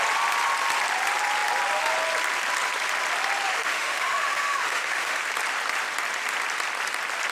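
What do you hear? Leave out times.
Theatre audience applauding.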